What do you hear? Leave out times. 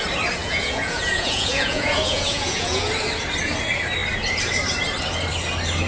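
Many caged songbirds singing at once in a contest, a dense chorus of overlapping chirps, trills and whistles, over a steady low hum.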